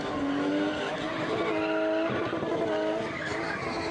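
BMW M20 straight-six engine held at high revs during a spinning run, its pitch rising and dipping a little, with tyres screeching.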